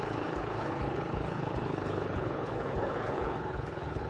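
Suzuki Raider R150's single-cylinder engine running as the motorcycle rides slowly through traffic, with steady wind noise over the helmet microphone. It eases off slightly near the end.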